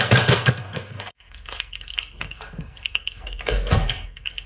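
Dry rice grains pouring from a plastic bag into a rice cooker pot, a dense rattle of fast clicks that cuts off abruptly about one and a half seconds in. After that, only faint scattered knocks and clicks from handling the rice cooker.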